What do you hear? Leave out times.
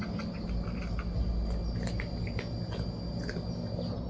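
Two cats eating from a shared bowl, chewing with many small irregular clicks.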